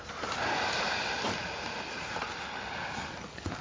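A motor running steadily with a whining hum, louder from about half a second in, with one sharp click in the middle.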